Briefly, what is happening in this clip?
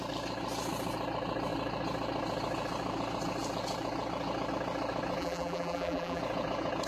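A vehicle engine idling with a steady, even hum that does not rise or fall.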